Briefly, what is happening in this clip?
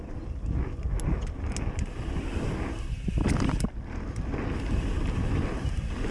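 Mountain bike riding fast down a dirt trail: wind buffeting the microphone, tyres rumbling over the ground and the bike rattling over bumps.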